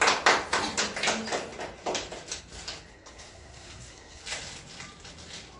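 A small group clapping their hands. The applause fades out about two seconds in.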